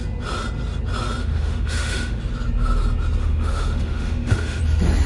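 A person's short, heavy breaths or gasps close to the microphone, one or two a second, over a steady low rumble that grows louder about halfway through.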